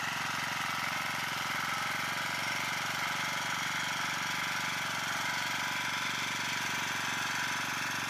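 Walk-behind power tiller's small engine running steadily under load as its rotary tines till the soil, with a fast, even firing beat.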